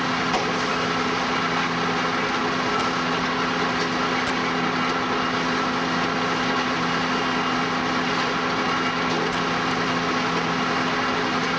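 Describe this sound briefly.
Fire engine's motor running at steady revs beside the hose lines, driving its pump to supply the hoses.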